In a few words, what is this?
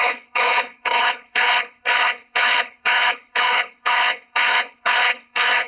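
fire alarm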